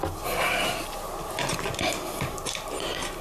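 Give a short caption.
Scattered light clicks and knocks of hands handling a plastic light-up display turntable base.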